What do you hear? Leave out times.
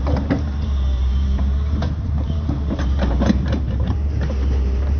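New Holland excavator's diesel engine running steadily, with irregular knocks and cracks as its hydraulic breaker attachment works into a tree stump and roots.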